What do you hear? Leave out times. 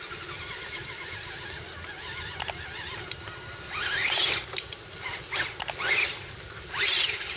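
Electric motor and gears of a scale RC truck whining as it is driven, swelling and fading.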